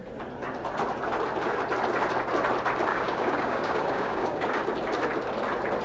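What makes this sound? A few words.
applause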